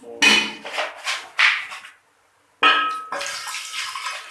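Water poured from a cup into a steel cooking pot of chicken in stock, splashing: a few short splashes in the first two seconds, then a longer steady pour from about three seconds in.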